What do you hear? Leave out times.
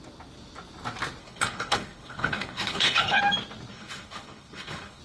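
A key and lock being worked on a door: a few sharp clicks and rattles.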